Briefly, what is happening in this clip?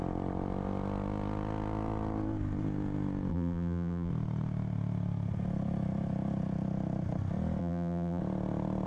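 Honda CBR sport motorcycle's engine running under way, its pitch rising and falling with throttle and gear changes.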